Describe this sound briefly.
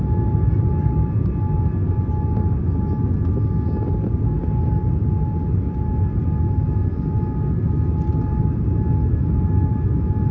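Boeing 787 cabin noise heard from a window seat over the wing on final approach, flaps extended: a steady low rush of engines and airflow with a steady high whine over it.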